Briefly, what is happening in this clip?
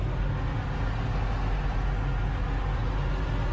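Diesel engine of a John Deere 8520T track tractor running steadily with a heavy low drone, its pitch rising and falling a little as it is maneuvered.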